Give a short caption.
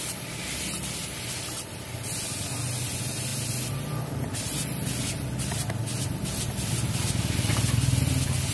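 Compressed-air gravity-feed spray gun hissing as it sprays automotive paint onto a car's bumper panel. The trigger is pulled and released in many short passes.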